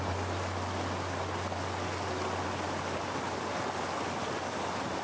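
Mountain stream rushing and splashing over boulders in small cascades, a steady, even rush of water.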